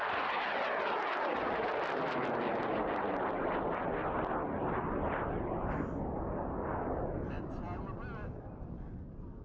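Seven-motor cluster of high-power solid rocket motors on a large scratch-built rocket lighting at liftoff: a sudden loud roar full of crackle, with a sweep falling in pitch as the rocket climbs away. It fades over the last few seconds.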